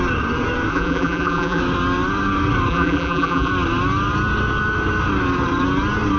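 Yamaha FX1 stand-up jet ski's two-stroke engine running under way, its pitch rising and falling as the throttle is worked, with a dip about three and a half seconds in.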